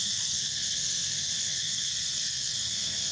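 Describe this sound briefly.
Steady high-pitched drone of a daytime insect chorus, unbroken and even throughout.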